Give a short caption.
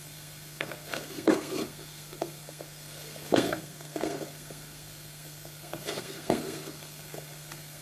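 Crewel wool and needle passing through linen stretched taut in an embroidery hoop.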